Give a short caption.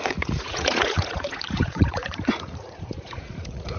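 Water sloshing and splashing around a person wading chest-deep, close to the microphone, with irregular small splashes and knocks.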